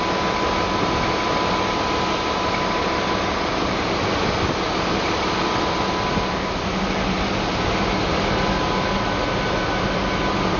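River cruise boat's engine-room machinery running: a steady mechanical drone with a thin, steady whine through it.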